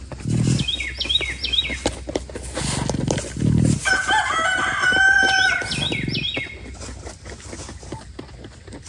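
A rooster crows once, a single long call about halfway through. Short high bird chirps sound before and after it, over a scatter of small crunching clicks from Patagonian cavies (maras) chewing romaine lettuce.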